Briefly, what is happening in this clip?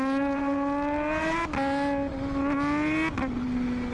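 Sport motorcycle engine under way. Its pitch climbs as it pulls and drops back several times with the throttle or gear changes, over steady wind and road rumble.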